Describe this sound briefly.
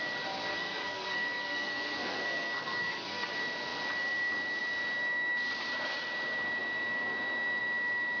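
Grinding-ball production line machinery running: a loud, steady mechanical din with a constant high whine, broken by intermittent rushes of noise and a few sharp knocks.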